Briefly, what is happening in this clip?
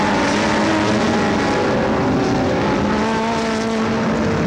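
A pack of production saloon racing cars passing at full throttle, many engines revving and changing pitch over one another.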